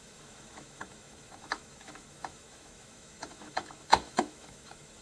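Scattered light clicks and taps of small parts being handled, with two sharper knocks a little past four seconds in.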